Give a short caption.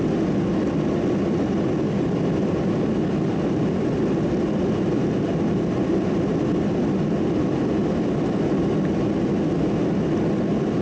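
Steady cabin noise of an airliner in flight, heard from a window seat over the wing: a constant low, even rush of engine and airflow noise with no change in level.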